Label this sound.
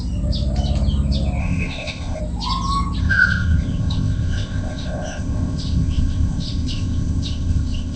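birds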